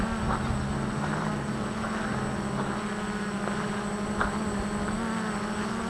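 Flying 3D X8 quadcopter's motors and propellers buzzing steadily in flight.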